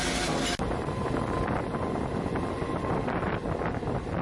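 Local passenger train running along the track, heard from its open doorway: wind buffeting the microphone over the rumble and irregular clatter of the wheels on the rails. A hiss in the first second cuts off abruptly.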